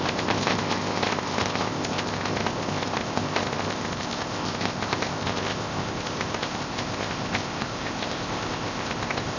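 Freshening wind in the forest trees, a steady hiss, with falling leaves ticking irregularly on a tarp overhead; not rain.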